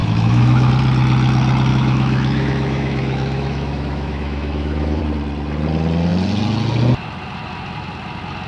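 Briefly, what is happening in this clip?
4WD engines working hard up a steep rutted track, with revs rising and falling: a Land Rover Discovery's 3.9-litre V8 among them.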